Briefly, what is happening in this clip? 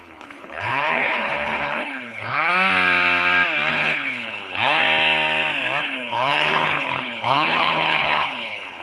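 Chainsaw revving up and falling back to idle over and over, about a dozen times, with some stretches held at full speed as it cuts pine wood.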